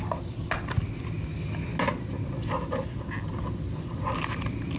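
Plastic clicks and small rattles from the Perfin PFRBVC02 robot vacuum's dust bin being handled and unclipped, with two sharper clicks about a half and one and a half seconds in.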